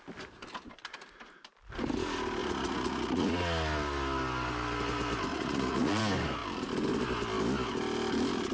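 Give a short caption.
Yamaha YZ250 two-stroke dirt bike engine revving hard.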